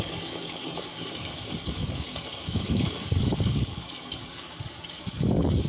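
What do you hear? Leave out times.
Salt-spreading truck's engine running as it drives away, fading gradually.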